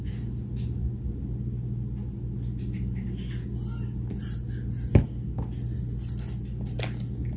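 A shaker of garlic powder shaken over raw beef short ribs: faint scattered ticks and shakes over a low steady hum, with one sharper tap a little past halfway.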